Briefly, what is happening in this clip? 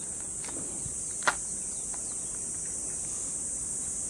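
Steady high-pitched insect chorus droning without a break.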